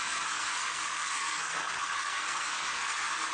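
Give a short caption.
Small toy remote-control helicopter's electric motors and rotor blades whirring steadily in flight.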